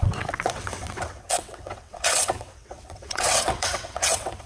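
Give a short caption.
Hand ratchet clicking as it turns a socket, driving a skid plate mounting bolt into its threads.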